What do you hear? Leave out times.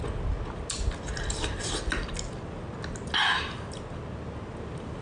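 Abalone shells clicking and scraping against a plate as they are handled, with scattered sharp clicks and eating sounds.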